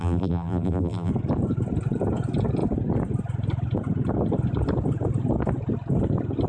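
A Cambodian tuk-tuk rolling along a road: the motorbike engine that pulls the carriage runs steadily under way, mixed with wind and road noise and many small knocks.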